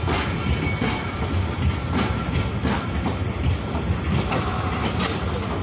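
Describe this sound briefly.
Train wheels rolling past over the rails, with dense, irregular clicks over a continuous rumble.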